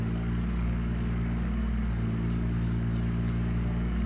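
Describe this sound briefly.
Yanmar ViO17 mini excavator's three-cylinder diesel engine running steadily at working speed, its note shifting now and then as the hydraulics take load.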